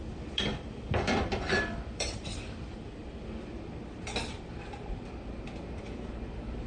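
Stainless steel skillet and a utensil clattering: a run of clinks and scrapes in the first two and a half seconds, and one more clink a little over four seconds in.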